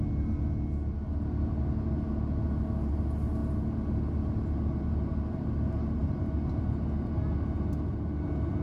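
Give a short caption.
Cabin noise of an Airbus A330-900neo climbing after takeoff: a steady low rumble from its Rolls-Royce Trent 7000 engines, with a few constant hums over it.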